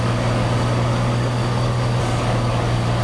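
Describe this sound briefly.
Cessna 182's six-cylinder piston engine and propeller droning steadily in level flight, one even low hum that does not change.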